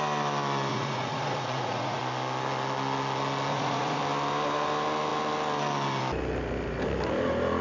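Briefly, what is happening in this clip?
Yamaha MT-07's 689 cc parallel-twin engine heard from the rider's seat, revving up and down while riding.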